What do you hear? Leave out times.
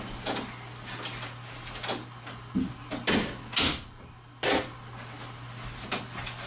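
Scattered sharp knocks and clicks of someone moving about offscreen and handling a door, over quiet room tone with a low steady hum.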